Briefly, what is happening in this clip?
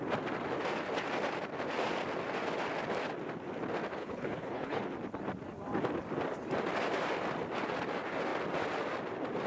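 Steady rushing noise of jet airliner engines across the airfield, mixed with wind buffeting the microphone.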